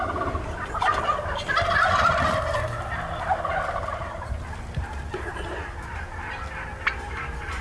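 Wild turkeys gobbling at close range, several calls overlapping, strongest in the first few seconds and tapering off after.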